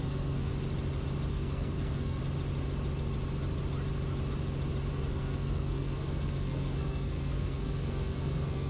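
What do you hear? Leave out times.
Helicopter's engine and rotor running with a steady, unchanging drone: a constant low hum and a higher steady tone over a wash of noise.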